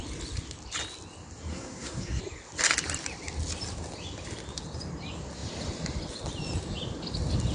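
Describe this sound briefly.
Outdoor ambience: footsteps and a low, uneven rumble of handling on a phone microphone.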